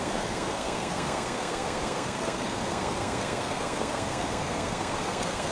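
River water rushing steadily over rocky riffles.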